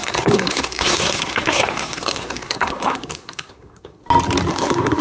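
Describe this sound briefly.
Crinkling and rustling of plastic mailer bags and packing material being opened, in two spells, the first longer.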